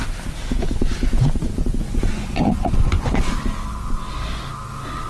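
Irregular clicks, knocks and scraping as old clothing and broken plaster debris are moved about on a rubble-covered floor, with a few sharper knocks near the middle.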